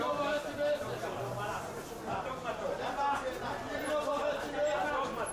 Mahane Yehuda, Jerusalem, Israel - Soundwalk through the covered Shuk
Soundwalk through the main covered street of the market, from Jaffa st to Agripas st. This is not the market's busiest time, but the nice weather and nearing passover holiday probably made more people than usual come.